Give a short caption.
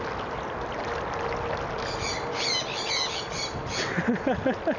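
Birds calling in quick series of high, curling chirps, in three bursts.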